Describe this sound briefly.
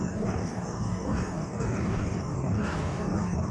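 A KTM-5 tram heard from inside the passenger cabin while it runs along the rails: a steady low running rumble from wheels and motors.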